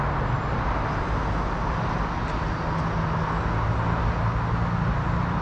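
Steady wash of highway traffic from the Don Valley Parkway below the lookout: continuous tyre and road noise with a low engine drone underneath.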